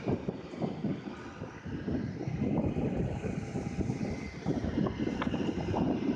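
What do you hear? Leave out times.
Massey Ferguson tractor's diesel engine running as it works over a silage clamp, heavily buffeted by wind on the microphone, which turns it into an uneven, gusty rumble.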